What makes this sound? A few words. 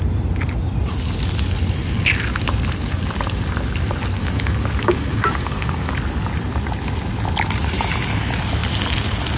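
frying pan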